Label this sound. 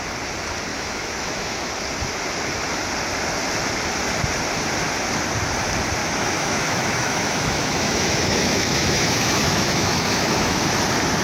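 ocean surf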